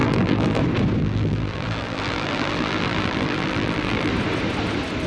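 Low, steady rumble of a concrete high-rise tower block collapsing after explosive demolition, with a few faint cracks in the first second.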